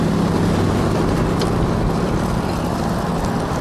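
Steady wind and road noise picked up by a chest-mounted action camera's microphone while riding a road bike, with a low hum underneath; it begins suddenly.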